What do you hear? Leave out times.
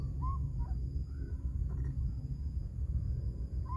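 Baby macaque giving short, high, arching coo calls, about seven spread through, over a steady low rumble.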